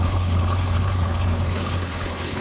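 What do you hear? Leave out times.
Suzuki GSX650F's inline four-cylinder engine idling steadily.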